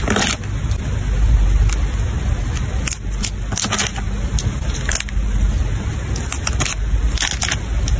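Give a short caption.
Hands handling plastic-sleeved photocards and packing materials in a cardboard mailer box.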